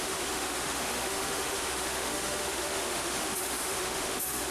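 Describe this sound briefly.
Steady rushing hum from a passenger train of new-image economy coaches alongside the platform.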